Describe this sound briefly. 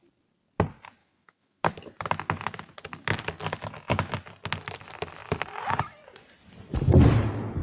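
A felled conifer going over. Two sharp knocks at the felling cut come first.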